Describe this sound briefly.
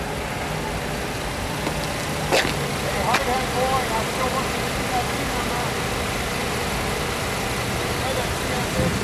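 Steady low rumble of road traffic.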